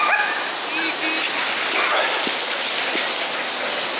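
Huskies in a cart-pulling team barking and yipping, in short calls that are loudest in the first half-second, with a few more about a second and two seconds in.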